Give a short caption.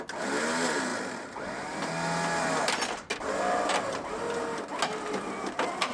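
Winch motor running in repeated pulls, its pitch rising and falling as it strains, with sharp clicks and cracks throughout. It is pulling the crash-pushed radiator support of a 2019 GMC Yukon Denali back out.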